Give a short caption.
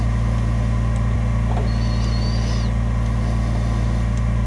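Steady low electrical hum from a Märklin 3034 E41 model locomotive's motor under DC power as the voltage is slowly raised, the locomotive not yet moving off and its gearing unoiled. Faint brief high squeaks come now and then.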